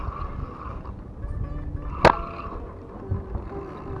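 Spinning reel being wound in by hand, with a steady whir in stretches, and one sharp click a little past two seconds in.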